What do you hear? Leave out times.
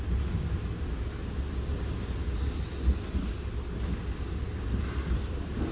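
Steady low rumble of a moving passenger train heard from inside the car: wheels running on the rails, swelling a little now and then.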